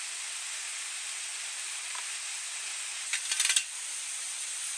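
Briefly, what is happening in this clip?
Steady rush of a small stream.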